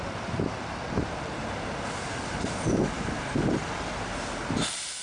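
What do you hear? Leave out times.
MCW Metrobus double-decker bus engine running as the bus approaches and pulls in at a stop, over steady traffic rumble, with a few short low thumps.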